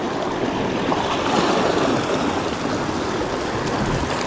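Sea surf washing steadily, an even rush of breaking water, with a short low thump near the end.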